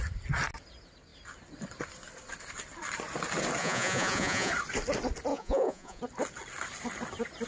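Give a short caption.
Chickens clucking and calling.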